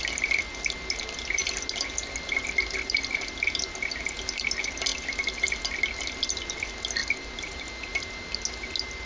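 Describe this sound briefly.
Thin streams of water breaking into drops and falling into the tin cans of a Kelvin water dropper electrostatic generator: fast, continuous dripping and splashing.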